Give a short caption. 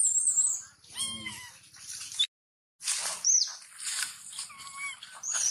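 Baby macaque giving repeated short, high-pitched squeals and chirps, about a dozen calls in irregular series.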